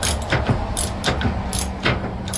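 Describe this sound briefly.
Hand ratchet wrench clicking as a bolt on a lawn tractor's steering linkage is turned in short strokes.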